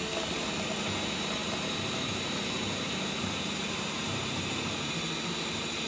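Ninja blender running steadily as it grinds vanilla wafers into fine crumbs; the sound cuts off suddenly near the end.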